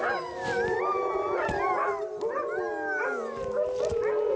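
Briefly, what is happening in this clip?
A pack of sled dogs howling together, many voices rising and falling and overlapping in a continuous chorus.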